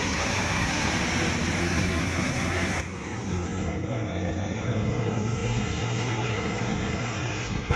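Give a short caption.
Fire-fighting boat's engines and pumps running with the steady rush of its water cannons spraying.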